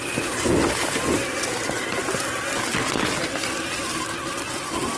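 Electric motor and geared drivetrain of an RC crawler whining steadily as it drives, with a knock about a second in and a quick pair of sharp knocks about three seconds in.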